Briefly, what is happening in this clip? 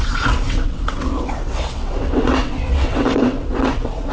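Shaved ice being bitten and chewed close to the microphone: a dense, continuous run of crisp crunching crackles.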